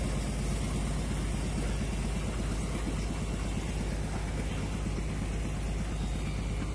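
Engine of a wheeled mobile crane running steadily, a fast even low pulsing, while the crane holds a large steel tank suspended on its hook.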